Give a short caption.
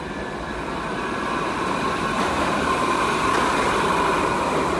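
R68A subway train pulling into the station and braking to a stop.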